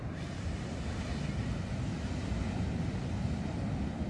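Wind blowing across the phone's microphone: a steady rushing rumble, heaviest in the low end.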